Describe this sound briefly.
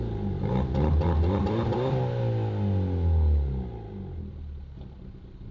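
Volkswagen Golf Mk7 with a tuned exhaust fitted with a vacuum-operated valve, revved hard from idle in two long bursts, its pitch climbing and falling and settling back to idle between them.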